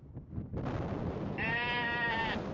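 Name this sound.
sheep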